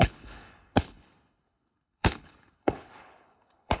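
Six gunshots from a carbine and then a handgun, each trailing off in an echo. The first four are spaced about half a second to a second apart, and the last two come close together near the end.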